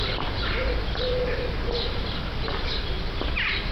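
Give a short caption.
Songbirds chirping.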